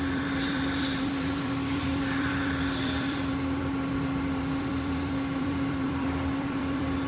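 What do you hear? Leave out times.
Okuma LB15 CNC lathe running.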